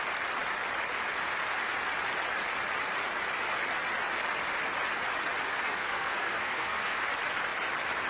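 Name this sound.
audience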